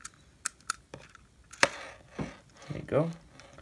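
Small sharp clicks and taps of a clear plastic Digivice toy being handled and pried at while its battery cover is taken off, the loudest click a little under two seconds in.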